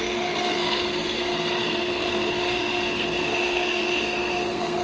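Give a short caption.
Band saw running with a steady hum.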